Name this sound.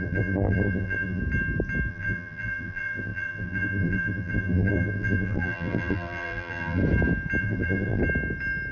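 crossing bell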